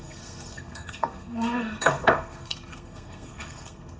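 Tableware clinking and knocking on a dining table, with a few light clicks and then two sharp knocks about two seconds in as a drinking glass is set down.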